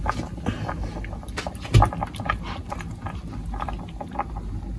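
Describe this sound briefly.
Pot of sinigang broth with salmon heads simmering on the stove: small, irregular pops and clicks over a low steady hum.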